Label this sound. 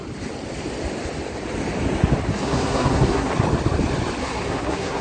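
sea waves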